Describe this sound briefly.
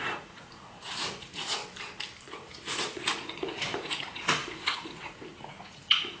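A person chewing a mouthful of paella rice: many irregular, wet smacking and clicking mouth sounds.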